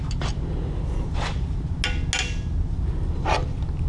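Metal hand tools being handled on a steel workbench: soft rustling and light taps, with two sharp metal clinks about a third of a second apart about halfway through, over a low steady hum.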